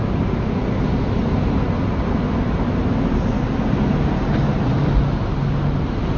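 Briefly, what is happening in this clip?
Steady city street traffic: a continuous low rumble of passing vehicles.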